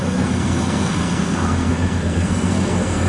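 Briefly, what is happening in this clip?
A train running through the station.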